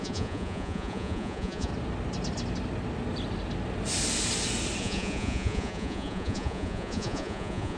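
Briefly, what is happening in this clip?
Steady low engine rumble of harbour traffic, with short high chirps scattered throughout.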